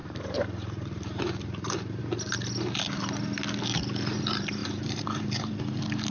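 Close chewing and crunching of a papaya salad meal with crispy pork cracklings and fresh lettuce, with sharp crunchy bites scattered through, over a steady low hum.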